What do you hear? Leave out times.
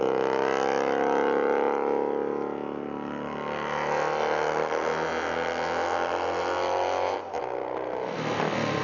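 Racing motorcycle engines revving and passing.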